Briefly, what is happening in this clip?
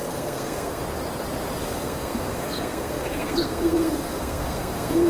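Wind across an open barley field, with a steady hiss and low rumble on the microphone.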